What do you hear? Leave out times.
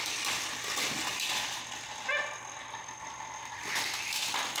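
Repeated clicks and clatter of small die-cast toy cars and plastic race-track pieces being handled and knocked together.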